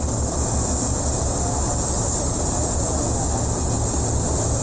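Moran tugboat's diesel engines running hard with a fast, even low throb, over a steady high hiss.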